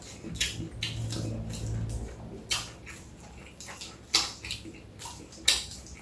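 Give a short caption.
Metal chopsticks clicking and tapping against ceramic bowls and plates while eating.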